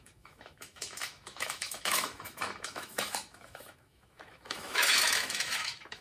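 Plastic ration pouch rustling and crinkling as it is handled and torn open, then trail mix of nuts, raisins and M&M's poured out, rattling onto a stainless steel compartment tray about four and a half seconds in, the loudest part.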